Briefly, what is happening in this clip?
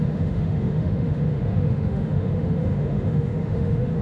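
Steady cabin noise inside an Airbus A320 on final approach: a low rumble of engines and airflow, with a steady mid-pitched hum running through it.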